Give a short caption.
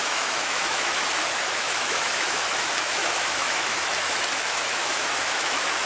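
River water rushing over rocks in shallow rapids.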